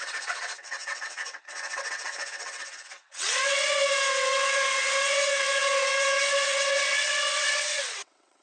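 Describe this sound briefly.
A thin flush-cut hand saw rasps through wooden dowels, trimming them flush with a pine board in runs of strokes with short pauses.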